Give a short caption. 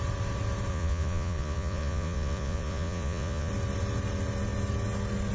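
An engine running steadily at a constant speed, giving a low, even drone with no revving or change in pitch.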